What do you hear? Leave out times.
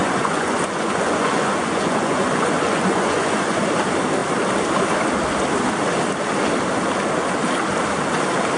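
River rapids: a steady, even rush of water tumbling over and around rocks.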